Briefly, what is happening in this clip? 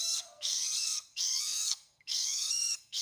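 Juvenile long-tailed shrike (cendet) giving loud begging calls: short, high, wavering notes repeated over and over.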